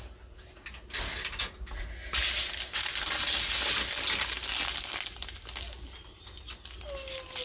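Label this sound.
plastic packaging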